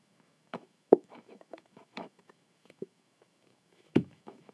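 Wooden craft stick stirring in a small plastic tub of glue slime, giving scattered light clicks and taps. Two sharper knocks of the stick against the tub come about a second in and about four seconds in.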